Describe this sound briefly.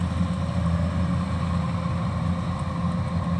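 Combine harvester's diesel engine running steadily at a constant speed, an even low hum.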